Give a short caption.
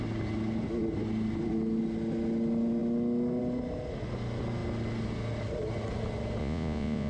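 Superbike engine running on the road.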